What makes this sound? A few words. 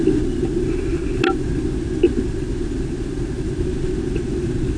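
bicycle ride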